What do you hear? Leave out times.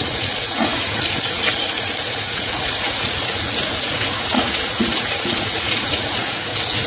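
Oil sizzling steadily in an earthenware pot as handfuls of fresh moringa leaves are dropped onto frying onions, garlic and chillies, with a couple of sharp clicks.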